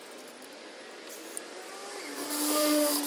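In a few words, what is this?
drill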